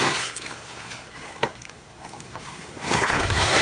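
Bubble wrap and plastic packaging rustling as a heavy object is handled in it, with one light click about one and a half seconds in and a quiet stretch in the middle.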